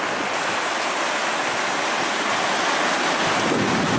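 Swollen, muddy river in flood rushing and churning in rapids along a concrete channel edge: a steady rush of water, growing louder near the end.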